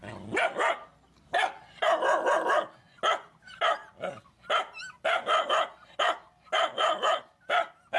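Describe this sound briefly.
A dog barking repeatedly in quick runs of short barks, with two brief pauses in which fainter high whines are heard.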